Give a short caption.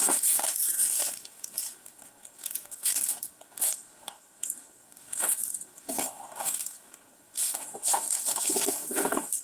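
Plastic packaging crinkling and tearing in repeated bursts with short pauses as a parcel is unwrapped: a plastic mailer bag and bubble wrap around a small cardboard box.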